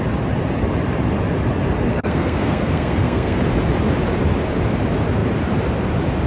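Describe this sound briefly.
Sea waves breaking and washing up a small sandy cove: a steady rushing surf.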